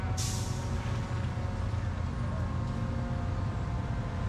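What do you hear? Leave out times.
Fire truck engines running steadily as the trucks drive slowly past.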